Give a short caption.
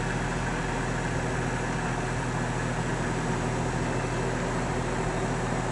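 Steady low hum under an even background hiss.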